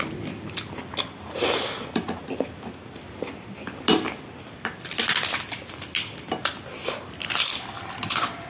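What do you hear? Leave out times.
Close-miked eating: crisp fried papad crunching in sharp bites, about ten in all, with softer chewing between them.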